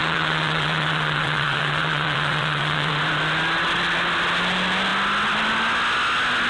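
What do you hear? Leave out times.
Motorcycle engine running steadily at road speed, heard from on board, over a constant rush of wind and road noise.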